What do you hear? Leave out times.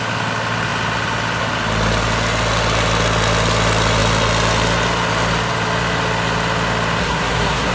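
Modified tractor's diesel engine running hard while it drags a disc harrow through dry soil.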